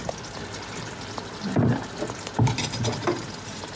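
Pounded soumbara mixture being tipped and pressed into a pot of cooked rice: light clicks and scraping of kitchen utensils against the pot, with two soft thumps a little under two seconds in and about two and a half seconds in.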